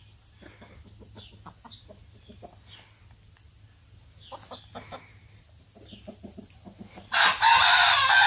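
Hens clucking softly and repeatedly as they forage. Near the end a much louder, rough sound lasts about a second and a half.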